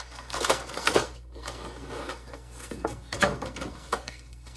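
Thin clear plastic blister packaging of a toy action figure crackling and clicking as it is handled and lifted free of its cardboard backing, in short irregular bursts.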